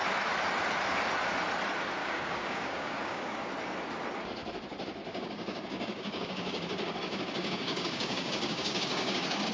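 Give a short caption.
A DB class 280 (V 80) diesel locomotive passing close by with a dense, steady running noise.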